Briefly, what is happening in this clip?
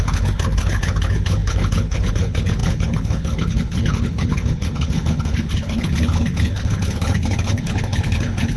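Rat rod pickup's engine running at a steady idle, with a rapid, even pulsing from its exhaust.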